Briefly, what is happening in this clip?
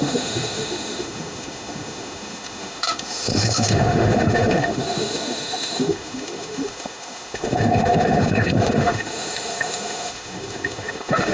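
Scuba diver breathing through a regulator underwater.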